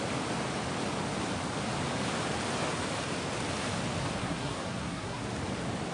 Island - Atmospere of mystical beach 2